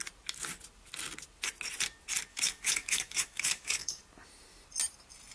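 Top cap of a motorcycle coil-over shock absorber being worked loose against its spring: a run of light metallic clicks, about four or five a second, that stops about three and a half seconds in, then one sharp click a second later.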